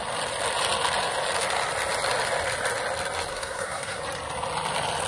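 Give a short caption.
Plastic toy auto-rickshaws pushed by hand along a road surface, their wheels and gearing giving a steady whirring rattle.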